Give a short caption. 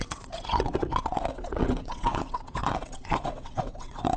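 Teeth biting and crunching through hard ice cubes, a rapid, continuous run of sharp crunches and cracks with chewing between bites.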